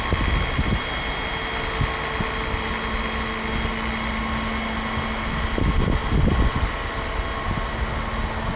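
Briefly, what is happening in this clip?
Aerial ladder fire truck's machinery humming steadily with a few fixed tones.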